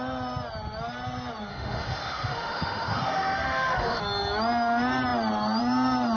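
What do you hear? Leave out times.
RC model plane's motor and propeller running.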